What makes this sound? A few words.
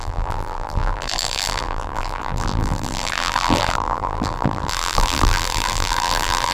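running water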